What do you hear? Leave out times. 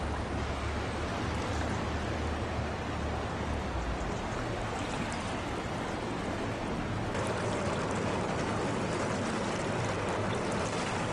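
Swollen river running high with rain and snowmelt: a steady rush of flowing water that jumps louder and quieter several times.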